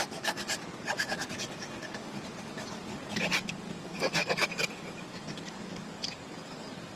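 Hand pruning saw cutting through a lychee branch: four short bursts of quick rasping strokes with brief pauses between.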